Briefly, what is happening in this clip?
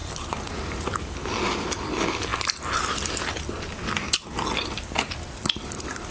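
Close-miked chewing and crunching of Harvest Snaps baked snack crisps: dense crisp crackles that go on almost without pause.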